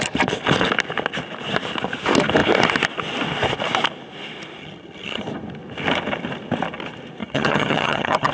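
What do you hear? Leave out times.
Gear being handled in a mesh tackle bag close to the microphone while searching for hook removers: irregular scraping, rustling and clicking, with a zipper.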